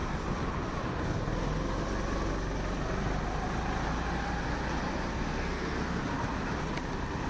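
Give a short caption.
Go-kart engine running hard through the corners, its pitch rising and falling with the throttle, heard from the driver's helmet.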